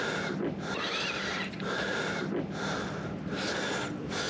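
A person breathing hard close to the microphone, with noisy breaths coming about once a second, over a faint steady hum.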